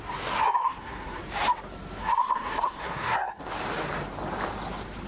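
Off-road tyres of a lifted 2004 Land Rover Discovery 2 squealing in short, wavering bursts as they grip and slip on steep slickrock, about four times in the first three and a half seconds, over a steady low rumble.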